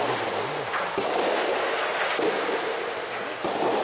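Sharp, echoing pops of soft tennis balls being struck and bounced, about one a second, over a steady reverberant hall noise.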